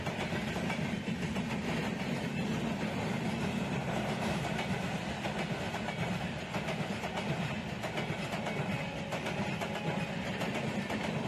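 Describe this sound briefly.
LHB passenger coaches of a superfast express passing at speed, a loud steady running noise of wheels on the rails.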